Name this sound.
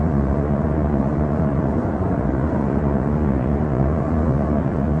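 drone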